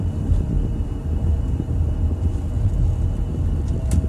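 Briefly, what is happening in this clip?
Steady low rumble of a car's engine and tyres on a paved road, heard inside the cabin while driving, with a faint steady high whine above it.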